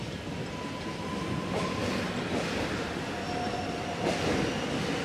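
Melbourne X'Trapolis suburban electric train running past below, a steady noise of steel wheels on the rails with thin squealing tones from the wheels coming and going.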